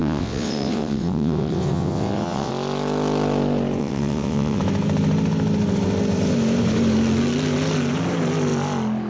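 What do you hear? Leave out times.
Twin-turbo desert race truck's engine running hard at speed, its pitch rising and falling repeatedly as it revs.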